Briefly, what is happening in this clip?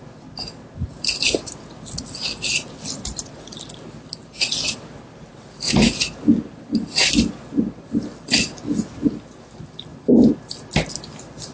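A knife slicing fat and sinew away from a raw Kuroge Wagyu beef knuckle, with wet, crackly cutting sounds as the fat is peeled back.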